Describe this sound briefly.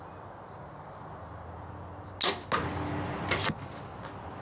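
A Mathews V3X 29 compound bow is shot after a long quiet hold at full draw.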